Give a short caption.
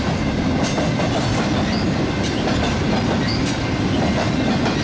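Double-stack intermodal freight train cars rolling past: a steady, even rumble of steel wheels on rail with scattered clicks as the wheels cross rail joints.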